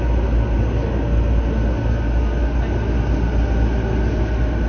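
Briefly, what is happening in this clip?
JR East E233-2000 series train's Mitsubishi IGBT-VVVF inverter and traction motors whining under braking, several tones sliding down in pitch as the train slows into a station, over a steady low rumble of wheels on rail, heard from inside the motor car.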